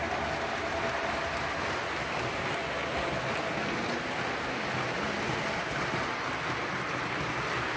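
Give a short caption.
O scale model trains running on the layout track.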